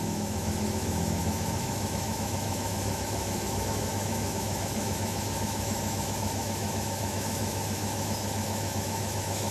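A steady low machine hum that holds the same level throughout, with a faint short tick near the end.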